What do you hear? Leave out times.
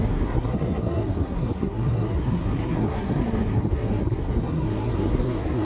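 Wind rushing over an action camera mounted on the roof of a minibus that is being carried on a moving car transporter truck, mixed with the truck's steady engine and tyre noise.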